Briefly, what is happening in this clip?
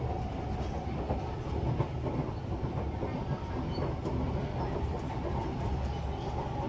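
Inside a Singapore MRT train on an elevated track: the steady rumble of wheels on rail with the whine of the electric motors.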